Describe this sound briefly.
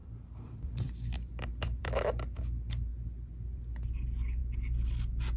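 Scissors snipping paper.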